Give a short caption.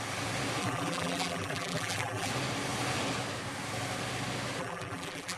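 Freshly restored 1966 Ford F100's 352 cubic-inch FE V8 running steadily with the hood open.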